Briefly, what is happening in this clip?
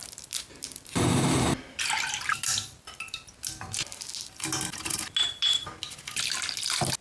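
Kitchen cooking sounds: a knife slicing scallion on a wooden cutting board in a quick run of strokes.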